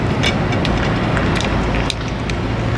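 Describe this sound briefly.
A cat eating soft fish flakes and paste from a metal dish close to the microphone.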